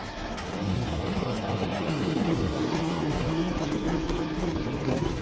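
Airliner cockpit noise on landing: a steady rumble of engines and airflow that grows louder about half a second in, then holds with a steady drone over it.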